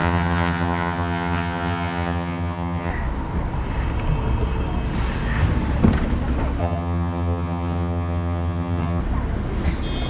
bus is leaving without man